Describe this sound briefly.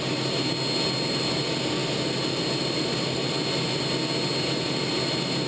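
Jet engine and airflow noise inside the cockpit of a TA-4J Skyhawk in flight, its Pratt & Whitney J52 turbojet running at a constant power setting. A dense, even rumble with a thin, steady high whine over it, unchanging throughout.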